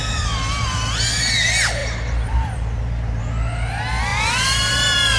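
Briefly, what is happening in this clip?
Speedybee Bee25 2.5-inch cinewhoop FPV drone's motors and propellers whining, the pitch rising and falling with throttle in several sweeps.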